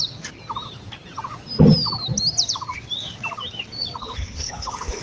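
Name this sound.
birds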